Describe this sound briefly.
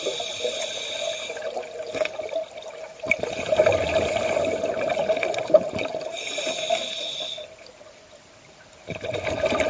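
Scuba regulator breathing underwater.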